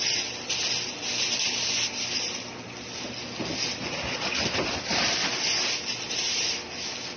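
Rustling and light handling noise as plush toys are picked up and moved about, in several short spells with a few soft knocks.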